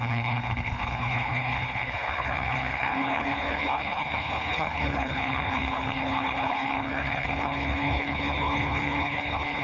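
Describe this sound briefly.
Honda Twister 250's single-cylinder four-stroke engine running hard at a steady pitch.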